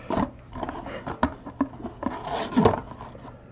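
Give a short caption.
Baseball cards being flipped and slid against each other in the hand.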